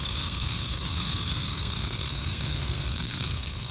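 Bratwursts sizzling on a hot metal steamer basket over a BioLite wood-burning camp stove: a steady, even hiss that slowly fades.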